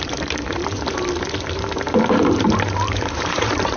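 Cooked broad beans and their liquid being poured into a pot of simmering oxtail stew, loudest about two seconds in.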